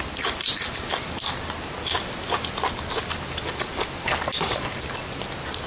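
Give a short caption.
Close-up biting and chewing of fresh pineapple: irregular crunches, clicks and mouth smacks from bite after bite.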